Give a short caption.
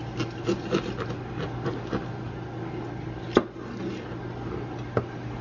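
A steady low hum with scattered sharp clicks and knocks.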